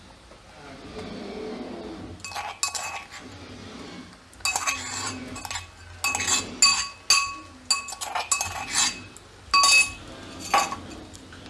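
A spoon clinking and tapping against a bowl as ginger-garlic paste is scraped into a pan of hot oil: a series of sharp, ringing clinks from about two and a half seconds in, under a faint sizzle of the oil.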